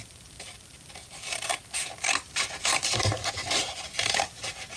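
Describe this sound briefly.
Scissors cutting through a folded, silver-lined rice milk carton: a run of irregular snips with the stiff material rustling as it is handled.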